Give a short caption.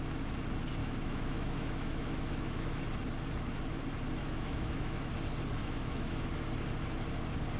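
Scania OmniLink CL94UB city bus running, a steady engine and drive drone.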